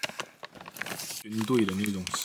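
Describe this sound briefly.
Packaging bag crinkling as it is handled, a scatter of short sharp crackles.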